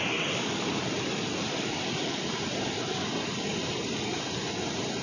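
Waterfall: river water rushing steadily over a rocky cascade.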